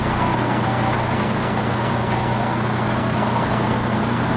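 Passenger motor boat's engine running steadily under way, a constant low drone, with the rush of water from the wake along the hull.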